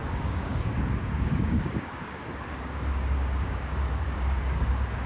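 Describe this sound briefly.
Steady traffic noise from a busy multi-lane highway, cars passing.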